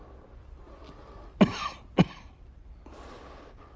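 A man coughing twice, about half a second apart, between heavy breaths.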